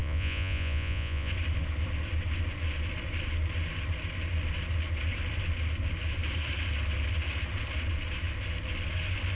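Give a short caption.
Toyota Hilux pickup driving steadily along a gravel track: a continuous low rumble of engine and road noise with a hiss of tyres on gravel.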